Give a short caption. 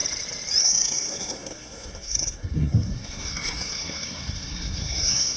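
Tamiya DT-02 Rough Rider RC buggy's 540 brushed motor and steel-pinion gears whining, the pitch rising and falling with throttle as it drives over grass.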